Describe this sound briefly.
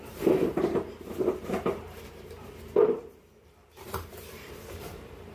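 Cardboard shipping box being opened by hand: tape peeled and flaps pulled up, with scraping and rustling of cardboard.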